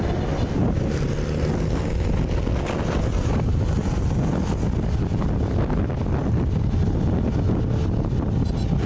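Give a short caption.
Wind buffeting the microphone over the steady road noise of a moving vehicle.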